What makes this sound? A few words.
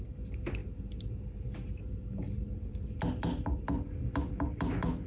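wooden spoon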